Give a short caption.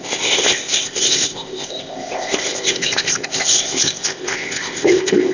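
Irregular bursts of wet crackling and slapping as fish are worked out of a cast net and flap on wet mud.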